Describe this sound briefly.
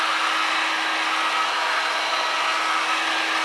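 An electric heat gun blows with a steady hiss and hum.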